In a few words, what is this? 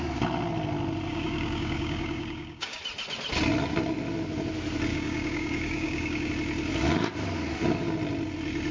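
car engine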